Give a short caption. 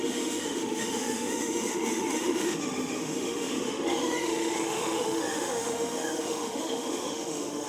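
Radio-controlled Zetros dump truck driving over dirt, its drive running steadily, with a few abrupt shifts in tone.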